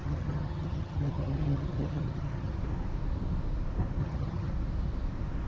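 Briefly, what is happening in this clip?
Steady low rumble of a Northstar commuter train running.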